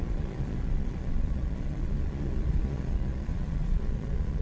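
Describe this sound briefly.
Steady low rumble of a car being driven through city streets: engine and tyre noise at an even level.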